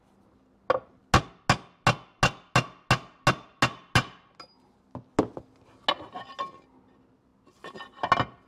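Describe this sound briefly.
Hammer tapping a metal bearing driver to drive a needle bearing into an aluminium engine crankcase, seating it against its retaining clip.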